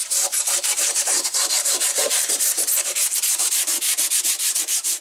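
Maroon non-woven abrasive scuff pad rubbed by hand over a painted steel car roof in fast, even back-and-forth strokes, scuffing the old paint so primer will grip. The strokes stop abruptly near the end.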